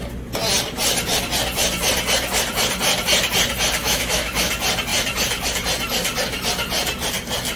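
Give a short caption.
Rapid, even rasping strokes, like something being filed or scrubbed back and forth.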